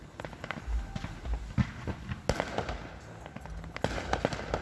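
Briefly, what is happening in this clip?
Fireworks finale: aerial shells bursting one after another in a dense barrage, with many bangs in quick succession.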